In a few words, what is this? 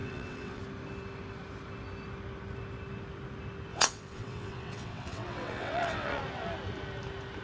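golf swing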